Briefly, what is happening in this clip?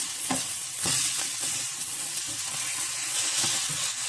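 Thin, pounded pork tenderloin slices sizzling as they fry in a little olive oil in a skillet. A spatula scrapes and taps against the pan several times as the slices are turned.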